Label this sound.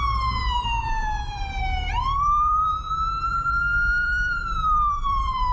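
siren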